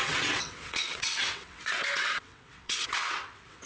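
Hand tools and a plastic box of screws tossed one after another onto a concrete paver floor: several sharp clanking impacts, each with a brief rattle, over about three seconds.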